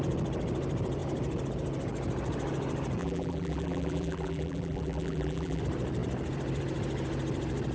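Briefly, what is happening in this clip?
Helicopter in flight heard from inside its cabin: a loud, steady drone of engine and rotor with a constant low hum.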